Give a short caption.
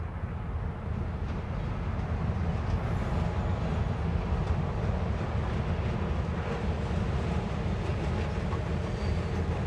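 Norfolk Southern local freight train rolling past: a steady, heavy rumble of wheels on rail.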